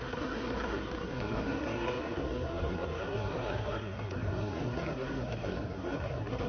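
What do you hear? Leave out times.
Honda CRF250L's single-cylinder four-stroke engine running under way.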